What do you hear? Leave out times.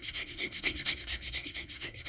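A small hand tool scraping rust off the iron housing and horseshoe magnet of a Webster oscillating low-tension magneto, in rapid, continuous strokes.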